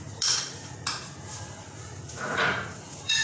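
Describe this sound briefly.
Kitchen utensils and dishes clinking and knocking: scattered sharp taps.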